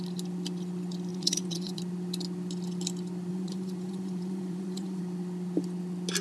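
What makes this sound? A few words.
handling clicks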